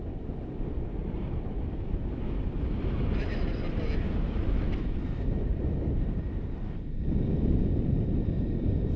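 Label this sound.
wind noise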